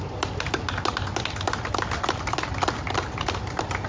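A small group of people applauding: sparse, irregular hand claps that trail off near the end.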